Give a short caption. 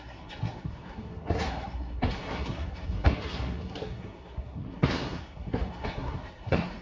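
Hazara Express passenger coaches pulling out at low speed: a steady rumble with irregular clattering and clacks from the wheels running over the rail joints, heard from alongside the moving coaches.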